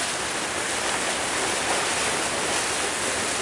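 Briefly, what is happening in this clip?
Wind buffeting the microphone over the rush of water past a small boat under way: a steady, noisy hiss with no clear engine note.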